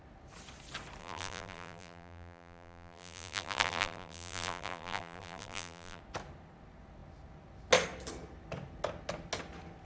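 Light clicks and rustles of small objects being handled, in several short clusters, with one sharp click about seven and a half seconds in followed by a run of quick clicks.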